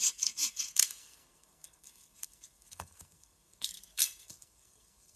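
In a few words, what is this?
hand saw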